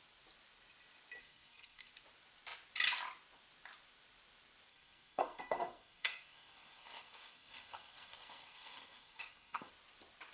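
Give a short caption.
Small paintball marker parts and tools clinking and clattering as they are handled on a table.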